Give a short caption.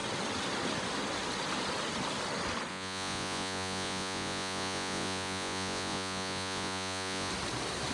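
Shallow mountain river rushing over rocks and gravel.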